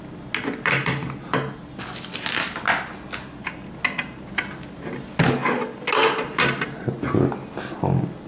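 LEGO bricks clicking and clattering as plastic pieces are pressed onto the model and picked out of the loose parts by hand: a run of sharp plastic clicks and rattles, loudest about five and five and a half seconds in.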